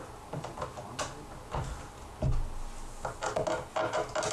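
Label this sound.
furniture panels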